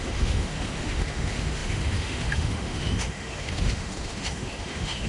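Floodwater running over a yard and pavement in a steady, low rush, with a few faint bird chirps.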